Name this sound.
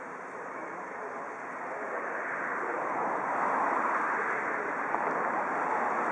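steam locomotive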